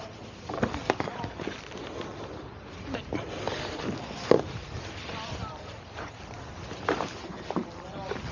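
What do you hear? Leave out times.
Metal shackle and tow strap being handled at a dock cleat.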